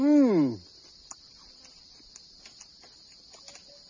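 Steady, high-pitched chorus of forest insects. A man's short voiced sound, rising then falling in pitch, comes just at the start.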